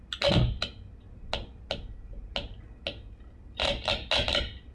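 A small speaker powered by a stack of nine homemade penny, vinegar-soaked tissue and aluminium-foil cells gives off sharp, irregular clicks. They come sparsely at first and bunch into a quick run near the end.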